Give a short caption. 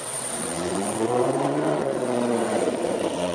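Ferrari F12berlinetta's V12 and a Lamborghini Gallardo's V10 driving past at low speed.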